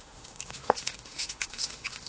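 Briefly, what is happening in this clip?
A corgi chewing and crunching raw meat hand-fed to it: a steady run of irregular wet crunches and bites.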